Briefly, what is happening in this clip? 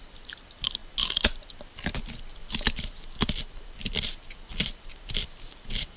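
A person chewing a carrot.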